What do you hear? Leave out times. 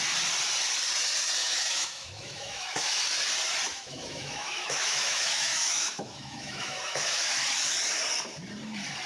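Carpet scrubbing tool with a triangular head on a long pole, rubbed back and forth over damp carpet spots.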